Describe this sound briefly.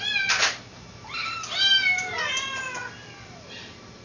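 Frightened feral kittens meowing repeatedly, high cries that rise and fall, about six in all, broken by three short sharp hisses.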